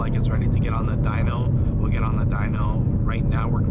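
A man talking over the steady low drone of a Roush-supercharged Ford Mustang GT's V8, heard from inside the cabin while cruising at a constant speed.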